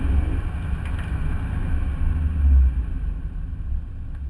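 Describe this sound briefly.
Car driving slowly, its engine a low steady drone under heavy wind rumble on a camera mounted low on the bodywork.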